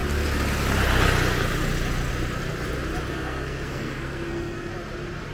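A motor scooter passes close by on a cobbled street, its small engine loudest about a second in and then fading away.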